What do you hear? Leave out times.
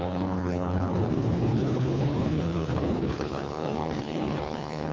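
Racing quad (ATV) engine running hard, its pitch rising and falling over and over as the throttle is worked, with a few short dips in loudness.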